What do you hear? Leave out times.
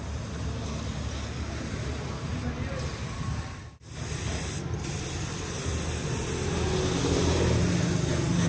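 Compressed-air paint spray gun spraying paint onto a steel excavator bucket.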